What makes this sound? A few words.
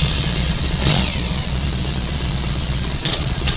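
motorcycle engine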